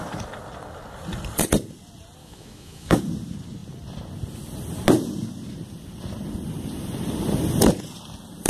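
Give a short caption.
A fireworks cake firing close by.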